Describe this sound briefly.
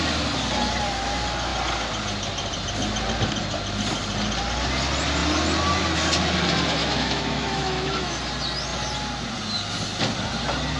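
Diesel engine of an XCMG LW300KN wheel loader running and revving up and down again and again as the loader works, its pitch rising and falling.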